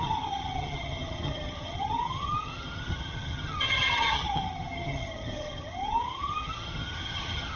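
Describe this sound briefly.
Fire truck siren wailing.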